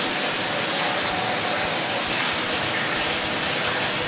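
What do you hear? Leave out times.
Water running in a steady rushing hiss, as from a tap filling a container with water for the dough.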